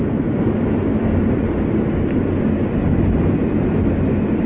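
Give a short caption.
Interior noise of a moving New York City subway car: a steady rumble of wheels on rails and running gear.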